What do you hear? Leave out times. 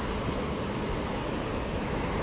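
City road traffic passing: a steady wash of engine and tyre noise.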